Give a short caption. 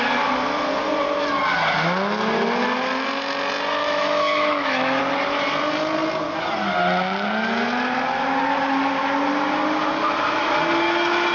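A drift car's engine revving hard, its pitch climbing and falling again and again through the slides, over a steady hiss of tyre squeal from the sliding rear tyres.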